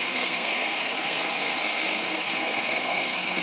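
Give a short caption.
Sawmill band saw ripping a log lengthwise: a loud, steady noise of the blade running through the wood, strongest in the high pitches.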